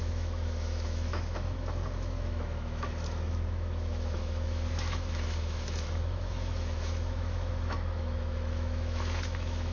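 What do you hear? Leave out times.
Cat 303.5 mini excavator's diesel engine running steadily.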